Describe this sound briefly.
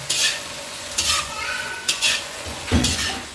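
Food stir-frying in a metal pan: a spatula scraping and knocking against the pan many times at an irregular pace over a steady sizzle.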